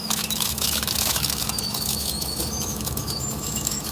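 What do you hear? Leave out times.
Twin-shaft shredder running with a steady low hum while its toothed rotors tear up red cloth lanterns with a dense crackling and rustling, and a few brief faint high squeaks.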